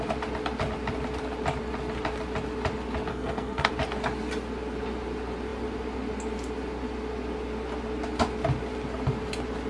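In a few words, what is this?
screwdriver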